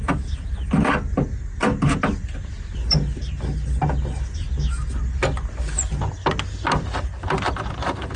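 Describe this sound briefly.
Irregular clicks, knocks and metallic clatter from a metal camp kitchen box being opened and unpacked, its telescoping legs pulled out and set up.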